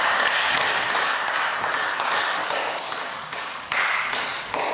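A run of light, quick taps of a celluloid table tennis ball bouncing and skittering on a wooden hall floor after a rally, with the hall's echo behind them; they fade out near the end.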